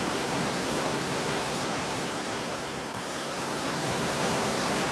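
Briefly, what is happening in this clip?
Steady rushing of water in a narrow rock gorge: waterfalls spilling down the gorge walls and the Breitach river running below.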